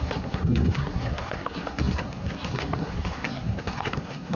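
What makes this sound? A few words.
footsteps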